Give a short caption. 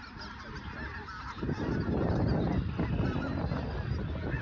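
A huge flock of snow geese calling on the water: a dense, continuous din of overlapping honks and yelps.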